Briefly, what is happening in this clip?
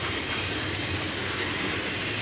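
Double-stack container train rolling past, its steel wheels squealing on the rail in several high steady tones over the rumble and clatter of the well cars. The squeal fades and swells.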